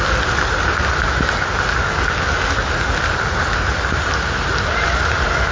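Light rain falling on rose leaves and garden surfaces: a steady hiss with many small scattered ticks of drops hitting.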